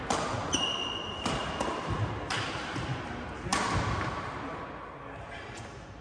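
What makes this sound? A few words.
badminton racket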